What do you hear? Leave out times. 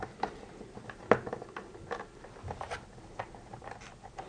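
Scattered light clicks and taps of hard plastic parts and a screwdriver being handled as the top cover is fitted onto a Gtech AirRam vacuum's floor head.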